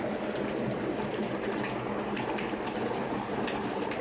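Hot oil bubbling and crackling steadily in a commercial deep fryer with food frying in the vat, over a low steady hum.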